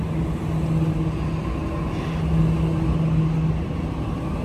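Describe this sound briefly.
Sydney Trains Waratah B-set electric double-deck train pulling out of the platform and passing close by. It gives a steady electric hum over a low rumble of the carriages rolling past.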